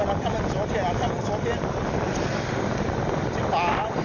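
Heavy wind buffeting the phone's microphone while moving along a road, over a low vehicle rumble.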